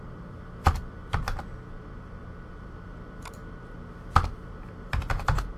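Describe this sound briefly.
Computer keyboard keystrokes: scattered single taps.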